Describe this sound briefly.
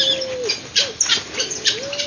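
Birds chirping in the countryside.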